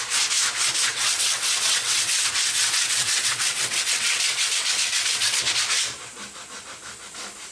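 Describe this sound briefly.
Sandpaper rubbed by hand over a carved wooden log-bench seat in quick, rhythmic back-and-forth strokes, sanding highlights into the carving.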